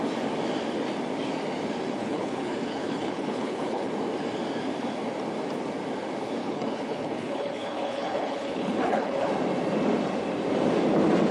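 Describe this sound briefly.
Interior running noise of a Tokyo Metro Marunouchi Line 02 series subway car with PMSM traction motors.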